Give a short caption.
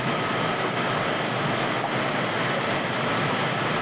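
Loud, steady rushing noise like heavy static, with a faint steady whistle running through it.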